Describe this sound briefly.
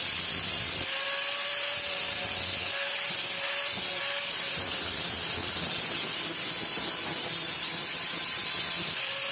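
Handheld electric angle grinder with an abrasive disc grinding a steel knife blade: a loud, steady grinding hiss over the motor's running.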